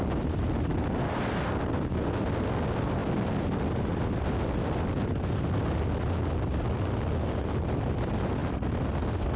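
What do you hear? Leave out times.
Steady, loud rush of freefall wind buffeting the camera microphone during a skydive.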